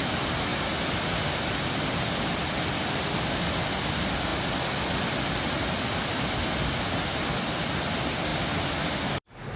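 Waterfall pouring over rocks: a steady, even rush of water. It cuts off abruptly about nine seconds in and gives way to a quieter rushing.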